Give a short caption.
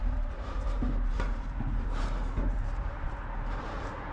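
Climbing a rusty steel ladder with rebar rungs inside a billboard frame: several knocks and scrapes of hands and boots on the metal, over a steady low rumble.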